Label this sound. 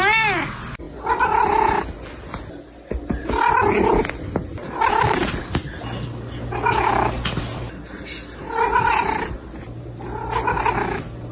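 cat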